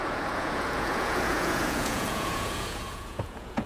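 Car noise on a street: a steady hiss of engine and tyres that swells in the middle and then fades. Near the end come two sharp clicks as a car door is unlatched and opened.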